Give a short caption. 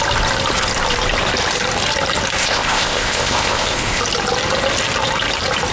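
Steady trickling of water, with frequent irregular short crunching clicks from a European hedgehog chewing dry food pellets.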